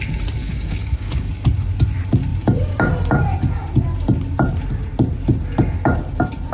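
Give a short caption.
Ginger, garlic and green chillies being pounded with a pestle in a mortar.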